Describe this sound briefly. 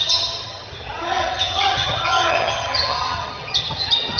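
Indoor basketball game in a reverberant gym: a ball bouncing on the hardwood floor, sneakers squeaking and players and spectators shouting.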